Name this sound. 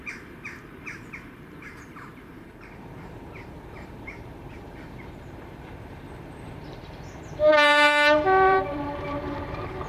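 train horn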